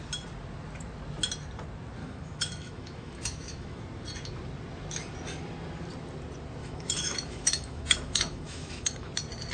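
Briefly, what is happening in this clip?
Metal spoon clinking and scraping against a ceramic plate and bowl in scattered light taps.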